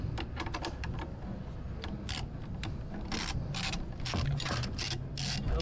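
Ratchet wrench clicking in short irregular bursts as a bolt is turned on a motorcycle's front mounting bracket.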